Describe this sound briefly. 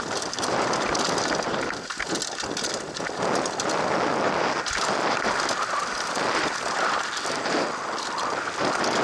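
Downhill mountain bike ridden fast over a rocky trail, heard from the rider's helmet: the bike rattles with many sharp clicks and knocks.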